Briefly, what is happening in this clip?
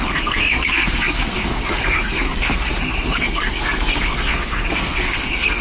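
A large flock of 35-day-old broiler chickens chirping and clucking all at once, a constant chatter of many birds.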